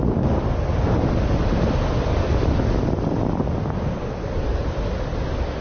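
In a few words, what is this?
wind noise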